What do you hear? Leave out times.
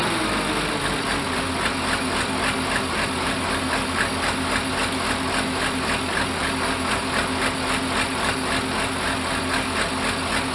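1974 Poclain SC 150 hydraulic excavator's diesel engine running steadily at a raised speed.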